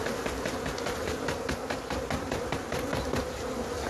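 Honeybees buzzing with a steady hum from an opened hive of an active wintering colony. Many small irregular clicks and taps sound over it, loudest a little after three seconds in.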